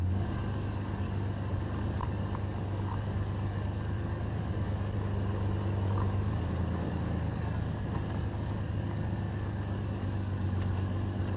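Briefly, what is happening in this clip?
Chevrolet S-10 pickup's engine running at a steady idle, heard from under the truck.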